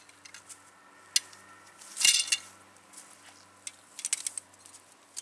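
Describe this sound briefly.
Steel Conibear 330 body-grip trap clinking and clanking as it is handled and set by hand.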